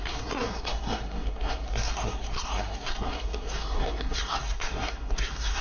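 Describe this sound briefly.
Shaved ice being bitten and chewed, an irregular string of crisp crunches and crackles.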